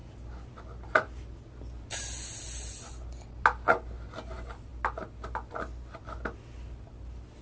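Scattered soft scrapes and clicks over a steady low hum, with a brief hiss about two seconds in.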